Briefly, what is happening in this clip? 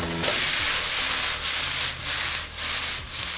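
Sliced vegetables sizzling in a hot wok while a metal spatula scrapes and stirs them and the wok is tossed.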